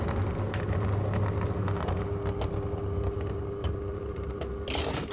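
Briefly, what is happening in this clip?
Heljan Class 33 OO gauge model diesel locomotive's electric motor running with a steady hum and whine as it hauls a heavy rake of freight wagons at a slow crawl, with scattered light clicks from the wheels on the track.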